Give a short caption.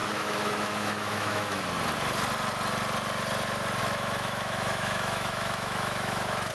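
Briggs & Stratton 15.5-hp engine of an MTD Bolens riding lawn mower running steadily as the mower is driven.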